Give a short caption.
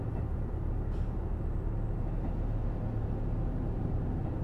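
Running sound heard aboard a KiHa 75 diesel railcar: a low diesel-engine drone over the rumble of the wheels on the rails.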